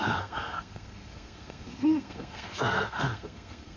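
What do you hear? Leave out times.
A man gasping and groaning in short, strained bouts, about four of them.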